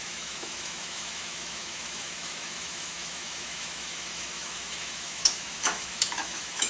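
Pork belly and kimchi frying in pork fat, a steady sizzle, with a few sharp clicks near the end.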